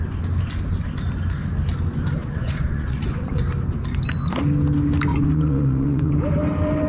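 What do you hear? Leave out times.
Remote-controlled electric kayak motor switched on and off.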